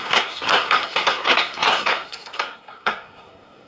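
Powerloom running, a regular clacking of just under three strokes a second that stops about two-thirds of the way in, with one more click just after.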